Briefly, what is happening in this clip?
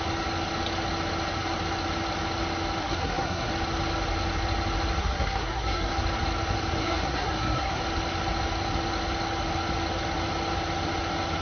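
Steady background machine hum with a few held pitches over a low rumble, the room tone around a running computer.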